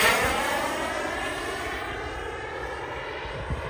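Turbine engine of a radio-control model F-16 jet passing close overhead. The pitch drops as it goes by: loudest at the start, then fading as the jet flies away.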